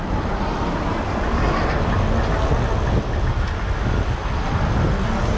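Wind buffeting the ride camera's microphone over city traffic noise as an e-bike rolls along in traffic. A short, high beep sounds near the end.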